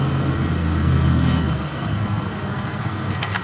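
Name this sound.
keyboard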